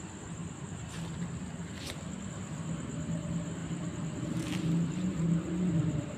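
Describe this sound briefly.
Low rumble of distant road traffic.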